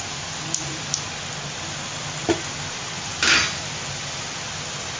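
Kulkul dough curls deep-frying in hot oil, a steady sizzle, with a few light knocks and a louder clatter about three and a half seconds in.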